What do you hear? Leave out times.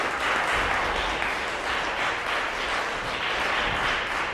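Small audience clapping in a concert hall.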